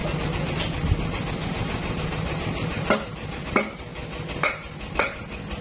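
Band sawmill machinery running with a steady low hum that drops a little about three seconds in. Then come four sharp knocks, roughly half a second to a second apart, as a large log is shoved along the mill's steel carriage.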